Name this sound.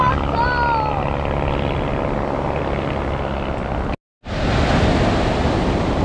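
airplane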